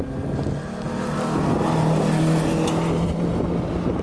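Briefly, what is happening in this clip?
Volkswagen Golf rally car's engine running hard at high revs as the car drives past on loose gravel, with tyre and gravel noise and wind buffeting the microphone.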